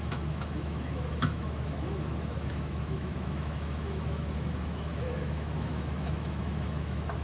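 Steady low mechanical hum from the taiyaki shop's equipment, with one sharp clink of metal about one and a half seconds in while the cast-iron fish mould is filled.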